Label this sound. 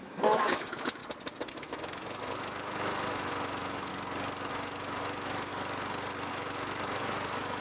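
lawnmower engine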